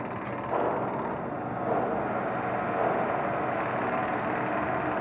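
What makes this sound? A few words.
traffic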